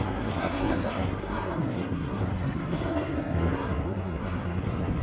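Boeing 737 airliner's twin turbofan engines at climb power just after takeoff: a steady, deep jet noise.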